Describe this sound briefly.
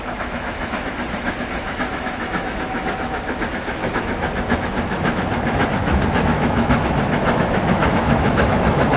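Birds chirping over a faint low rumble.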